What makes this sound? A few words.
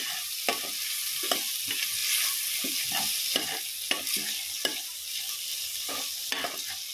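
frying food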